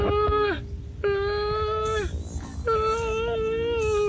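A man's voice holding three long notes in a row, each about a second long with a slight waver in pitch, with short breaths between them.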